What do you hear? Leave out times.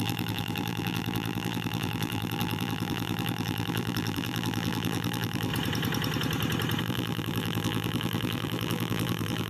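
Kubota diesel engine of a two-wheel walking tractor running steadily under load while plowing a flooded rice paddy, with a fast, even chugging beat.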